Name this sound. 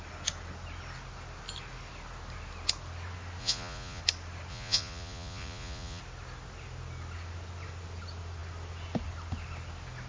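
fuel puck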